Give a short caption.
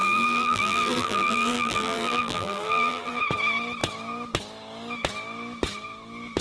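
A sixth-generation Honda Civic coupe revving hard and pulling away with wheelspin, its engine note climbing again and again.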